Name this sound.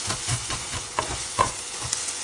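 cooking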